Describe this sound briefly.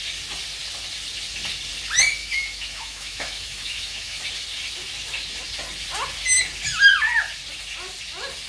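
Newborn puppy crying in short, high-pitched squeals that come in clusters, the cries of a pup separated from its mother outside the whelping crate. A steady hiss runs underneath.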